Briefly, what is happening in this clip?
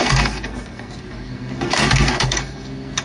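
Kick-starting a 1939 Benelli 500 Sport single-cylinder motorcycle.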